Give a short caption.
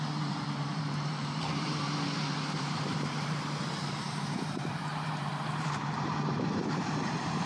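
John Deere W650 combine harvester running steadily at work.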